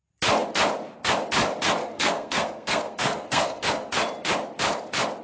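Stock Glock 19 9mm pistol fired in a fast, even string of about fifteen shots, roughly three a second, each with a short echo.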